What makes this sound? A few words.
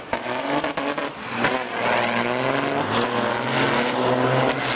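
semi truck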